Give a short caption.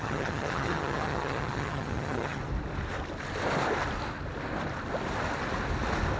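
Sailboat's bow cutting through the sea: water rushing and splashing along the hull, with wind buffeting the microphone.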